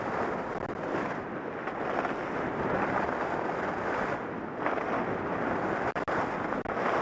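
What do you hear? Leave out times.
Wind rushing over the microphone mixed with skis carving and scraping on groomed snow during a run, a steady rushing noise with small swells.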